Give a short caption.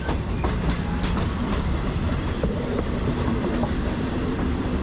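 Passenger train running along the track: a steady rumble of wheels on rails with the clickety-clack of rail joints.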